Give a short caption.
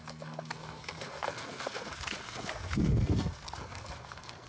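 A dachshund splashing as it runs through shallow standing water on a flooded lawn, a busy stream of small splashes.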